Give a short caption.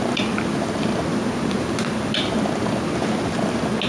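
Small whittling knife cutting into a basswood block: a few short, crisp clicks as the blade snicks through the wood, over a steady low background hum.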